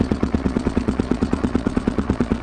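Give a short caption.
Yamaha XT600E single-cylinder four-stroke idling with an even beat through an open Endy aftermarket silencer with its dB killer removed.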